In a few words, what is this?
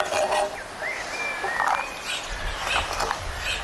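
bird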